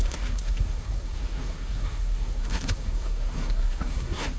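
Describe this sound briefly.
Someone chewing fries and handling a paper food wrapper: scattered short, crisp crackles over a steady low rumble.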